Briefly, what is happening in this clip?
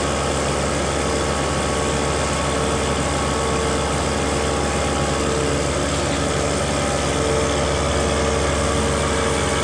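Case IH Puma 225 CVX tractor's six-cylinder diesel running steadily under load, driving a mill that grinds wet corn kernels and presses them into big bags. A steady mechanical drone with an even, regular throb.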